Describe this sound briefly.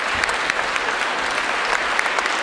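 Concert audience applauding, breaking out at once and running on steadily, with a few brief voices calling out over it.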